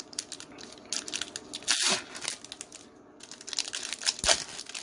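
Foil Pokémon booster pack wrapper crinkling and tearing as it is pulled open by hand, with the loudest tear about two seconds in.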